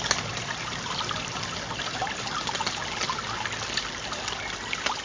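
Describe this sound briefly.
Small forest brook trickling over stones, a steady water sound with many small splashes.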